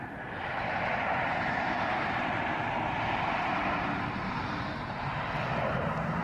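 Airplane flying over: a steady rush of engine noise that swells about half a second in and holds.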